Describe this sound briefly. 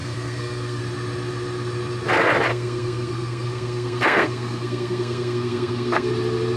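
Top-load washing machine spinning a load of golf balls: a steady motor hum that slowly grows louder, broken by about five sharp knocks as balls strike the drum.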